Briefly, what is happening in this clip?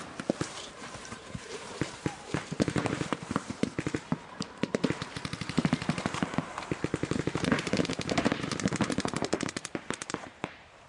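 Rapid fire from several paintball markers: rattling strings of shots that overlap almost without pause.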